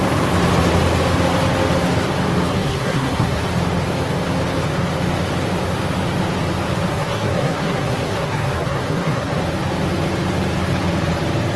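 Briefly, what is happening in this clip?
Rice combine harvester's engine running steadily under load as it cuts, with a deep hum.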